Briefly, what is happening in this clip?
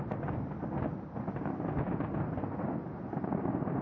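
Aerial fireworks display.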